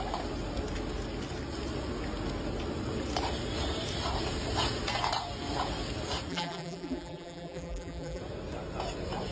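Metal ladle scraping and clinking against a steel wok as eggs are stir-fried. The clinks are most frequent in the middle, over a steady background hiss.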